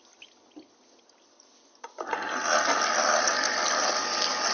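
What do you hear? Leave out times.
Electric juicer juicing oranges.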